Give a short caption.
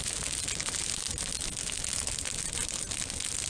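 Burning twigs crackling: a dense, steady run of small, sharp snaps and ticks over a low rumble.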